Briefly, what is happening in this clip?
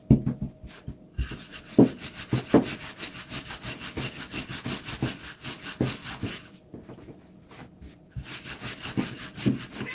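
Hand-rolled börek dough being worked by hand.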